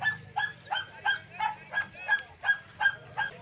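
A dog barking rapidly and without pause, about three short, high barks a second.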